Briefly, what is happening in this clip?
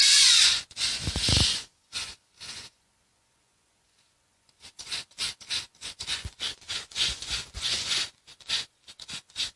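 LEGO Mindstorms EV3 servo motors and gear trains whirring in short, rapid bursts back and forth as the self-balancing robot keeps itself upright on its two wheels.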